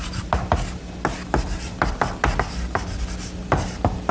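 Chalk writing on a blackboard: a quick, uneven series of sharp taps and short scrapes as the words are chalked out, over a faint steady low hum.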